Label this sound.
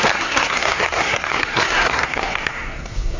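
applause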